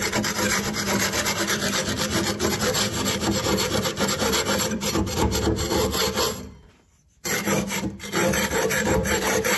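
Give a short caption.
Metal putty knife scraping dried masonry adhesive off the seams of foam-concrete blocks: a continuous rasping scrape.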